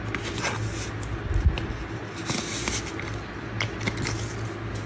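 Plastic card sleeve and trading card rustling and clicking as a card is handled and slid into a clear sleeve, with one dull low bump about one and a half seconds in.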